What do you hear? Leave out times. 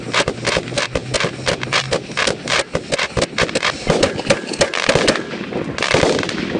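Mirnovec Tornado 25-shot firework cake firing its last shots: rapid sharp cracks and pops from its crackling effects.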